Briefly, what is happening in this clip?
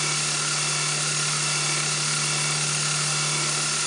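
CNC mill running an end mill into a steel hobbed bolt held in a stepper-motor indexing fixture, with coolant on the cut, cutting the bolt's teeth.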